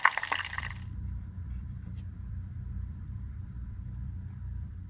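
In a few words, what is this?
frying oil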